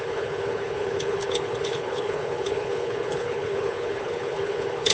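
Light metallic clicks and scrapes of tweezers and a soldering-iron tip working at a surface-mount electrolytic capacitor on a corroded circuit board. There are a few small clicks in the first half and one sharper click near the end, over a steady background hum.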